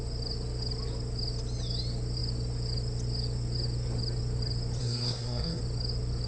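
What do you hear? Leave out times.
Crickets chirping in a steady, evenly pulsing high trill, over a low steady hum.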